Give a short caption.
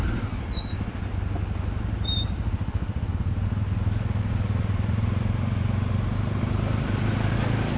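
Dual-sport motorcycle engine running steadily while riding a gravel track.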